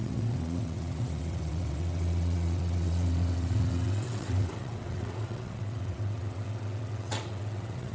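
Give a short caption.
2004 Polaris Sportsman 600 ATV engine running steadily close by.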